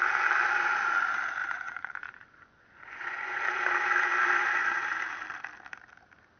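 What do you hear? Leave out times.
Indonesian rain stick turned over again and again.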